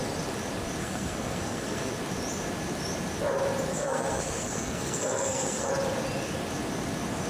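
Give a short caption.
A dog barking repeatedly in bouts of several barks, over a steady high insect trill.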